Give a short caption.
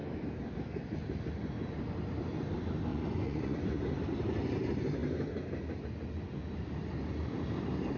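Freight cars rolling past close by.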